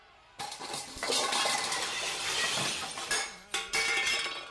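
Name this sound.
clatter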